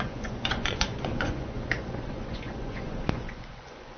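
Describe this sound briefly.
Toy poodle gnawing a dental chew.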